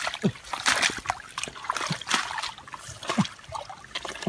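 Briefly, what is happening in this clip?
Muddy water trickling and splashing while hands scoop and pack wet mud around a bamboo fish trap, with irregular wet slaps and several short gurgling plops.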